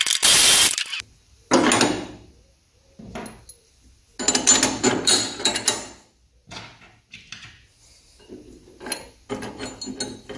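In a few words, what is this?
drill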